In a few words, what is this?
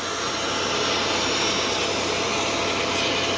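aircraft engine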